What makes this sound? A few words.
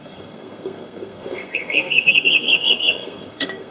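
bird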